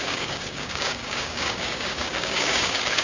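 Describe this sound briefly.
Seven-week-old Coton de Tulear puppies giving short high-pitched whines and yips.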